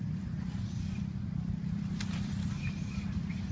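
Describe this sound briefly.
Leaves and thin branches rustling in short bursts as long-tailed macaques clamber through a small tree, over a steady low hum, with a few brief high chirps.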